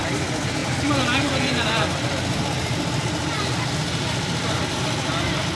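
Street market ambience: a steady low rumble with people's voices talking now and then in the background.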